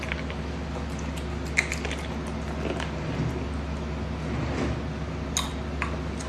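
A young macaque monkey chewing and biting into small green fruits, with scattered light clicks and taps over a steady low hum.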